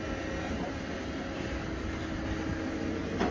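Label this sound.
excavator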